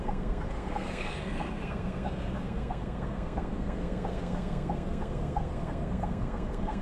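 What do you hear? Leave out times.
Steady drone of a bus's engine and tyres heard from inside the cabin while cruising at highway speed.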